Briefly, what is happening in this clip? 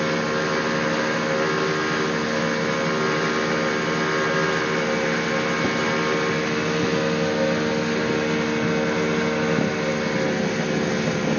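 Motorboat engine running steadily as the boat cruises across the water, with the rush of water and wind past the hull.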